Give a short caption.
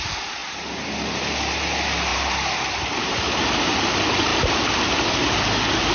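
Small rocky stream flowing over boulders, a steady rush of water.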